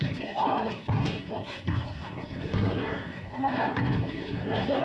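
A volleyball being struck during a rally: a few sharp hits, a second or more apart, the last one at the net near the end as a spike. Players' voices call out across the court between the hits.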